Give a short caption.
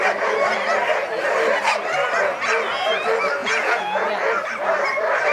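A large yard of sled dogs barking, yipping and howling together in a continuous, dense chorus of overlapping calls.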